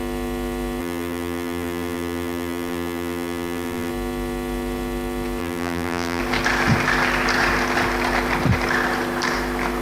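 Steady mains hum with many evenly spaced tones. About five and a half seconds in, an audience breaks into applause for roughly four seconds, then it dies away.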